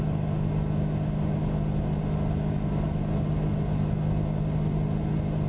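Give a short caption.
Steady rush of jet engines and airflow heard inside an Airbus A330 passenger cabin, with a constant low drone.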